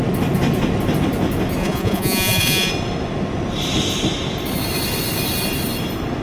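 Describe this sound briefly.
A lone CSX diesel locomotive with no cars rolls past, its engine rumbling and its wheels squealing on and off. After a sudden cut, another diesel locomotive's engine runs low and steady and its horn sounds one long blast.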